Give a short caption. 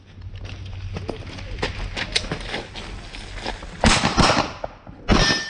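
Semi-automatic pistol shots in a practical-shooting stage.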